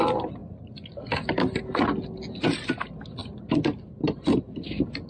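Irregular clicks, knocks and rattles of a landing net and fishing tackle being handled on a kayak.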